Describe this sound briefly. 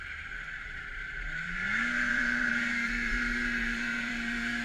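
Snowmobile engine running under way.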